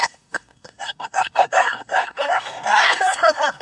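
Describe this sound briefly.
People laughing and giggling, one short laugh after another, with a few wordless exclamations.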